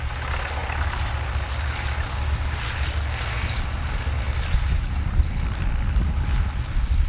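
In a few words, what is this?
tractor engine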